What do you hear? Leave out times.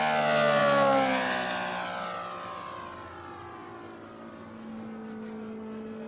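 Radio-controlled scale warbird model flying past overhead.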